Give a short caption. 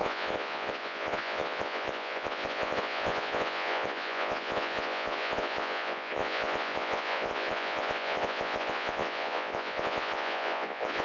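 Aerial fireworks going off in a dense, unbroken run of bangs and crackling.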